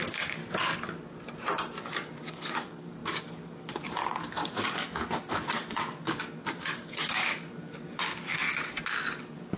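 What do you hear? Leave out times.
Scissors cutting through a thin plastic gallon jug: a quick, irregular run of crisp snips and crunches as the blades bite and close, with short pauses as the jug is turned.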